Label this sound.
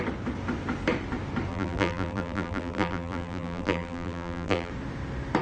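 mallet and chisel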